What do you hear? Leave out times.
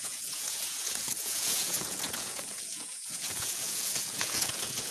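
Dry and green grass stems rustling and crackling as they are pushed aside close to the microphone, in irregular swells.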